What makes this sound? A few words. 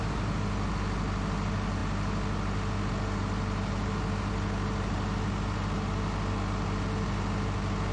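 diesel generator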